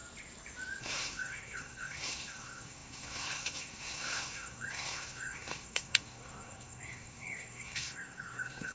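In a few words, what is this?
knocking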